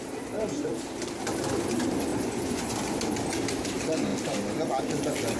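Many domestic pigeons cooing together in a loft, a steady low chorus of overlapping coos.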